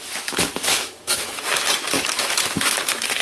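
Clear plastic bags crinkling and rustling in irregular bursts as they are handled, with a brief lull a little before the middle.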